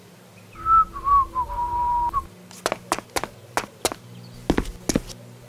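A person whistling a short phrase that wavers, dips and settles on a held note. It is followed by a series of about seven sharp, irregular taps.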